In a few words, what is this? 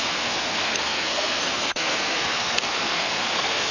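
river rapids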